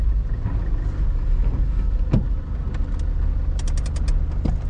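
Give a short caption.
Ute engine running at low speed, heard from inside the cab as the vehicle creeps forward.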